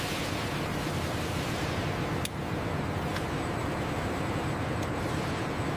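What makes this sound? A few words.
factory noise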